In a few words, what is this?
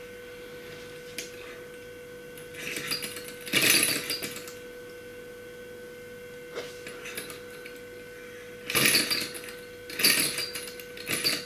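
Stirling engine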